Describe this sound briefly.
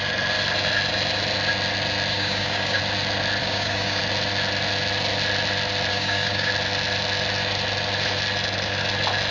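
Oil-filled electric vacuum pump running with a steady hum as it draws the air out of a vacuum press bag.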